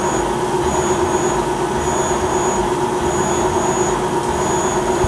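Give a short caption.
Milltronics Partner VM24 CNC vertical machining center running with its table traversing on the axis drives: a steady machine hum.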